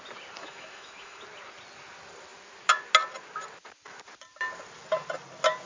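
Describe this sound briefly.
Steady hum of a package of honey bees, with a run of sharp knocks and clinks as the tin feed can is worked loose and pulled out of the hole in the package's wooden lid.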